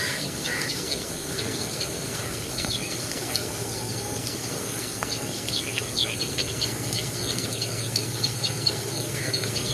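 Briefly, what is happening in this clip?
Birds chirping: many quick high chirps throughout.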